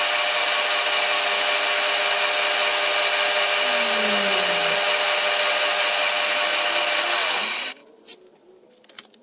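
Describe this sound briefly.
Vertical milling machine running.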